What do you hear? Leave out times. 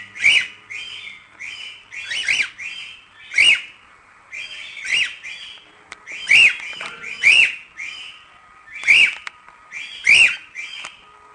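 Cockatiel singing.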